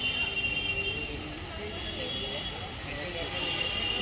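Busy shop ambience: indistinct background voices over a steady low rumble, with a faint steady high-pitched tone.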